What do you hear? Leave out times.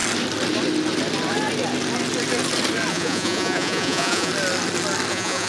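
A big mud-bog truck engine revs up and down as the truck churns through the mud pit, over steady crowd chatter.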